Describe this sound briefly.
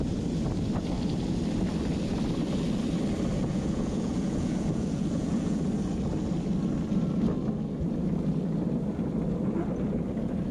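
Steady low rumble of a gravity luge cart's wheels rolling fast down a wet track, mixed with wind rushing over a helmet-mounted GoPro's microphone.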